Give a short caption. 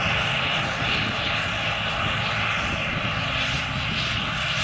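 Claas Lexion 530 combine harvester running steadily while cutting wheat: a continuous engine and machinery drone with a steady whine on top.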